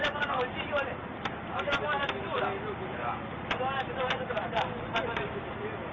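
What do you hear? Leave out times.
Raised, indistinct voices and frequent sharp knocks and bumps over the steady rumble of a moving bus, picked up by the bus's low-quality security-camera microphone; the knocks come from the camera being jostled and handled.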